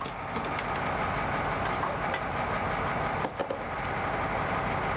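Fishing boat's engine running steadily, with a few light knocks from the deck.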